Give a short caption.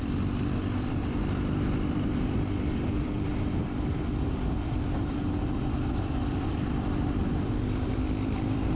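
Royal Enfield Hunter 350's single-cylinder engine, heard from on board while riding at a fairly steady speed, the engine note drifting only slightly.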